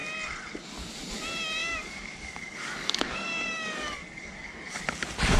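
Domestic cat meowing three times, begging for food: a long call falling in pitch, then two shorter wavering ones. Near the end there is a louder rush of noise.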